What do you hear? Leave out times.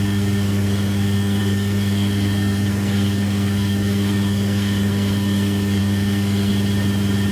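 Steady low electrical hum with faint hiss: the background noise of the recording between narrated headlines, unchanging throughout.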